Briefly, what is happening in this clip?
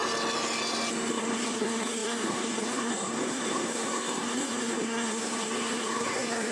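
Large old wooden-framed band saw running and cutting purpleheart hardwood: a steady motor hum under the hiss and rasp of the blade going through the wood, changing abruptly a few times.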